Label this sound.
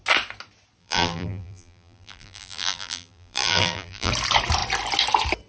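ice cubes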